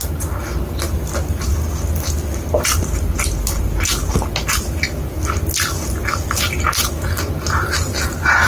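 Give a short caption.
Close-miked chewing of crispy battered fried chicken and rice: irregular small crunches and wet mouth clicks.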